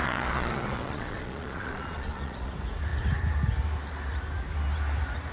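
Rural outdoor ambience: a low rumble that grows heavier about halfway through, under a soft hiss and a few faint high chirps.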